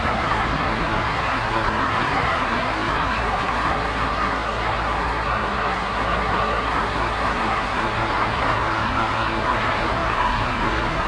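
Electric fan running steadily: a constant rush of moving air with a low, even hum underneath.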